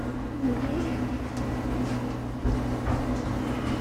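A steady low hum with faint scraping, and two light knocks between two and a half and three seconds in, as the Sherline mill's saddle is worked along its dovetail base to slide it off.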